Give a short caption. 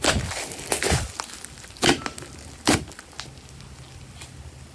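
Hands kneading, squeezing and pulling thick slime, making sticky crackling and popping clicks as air pockets burst and the slime tears and squishes.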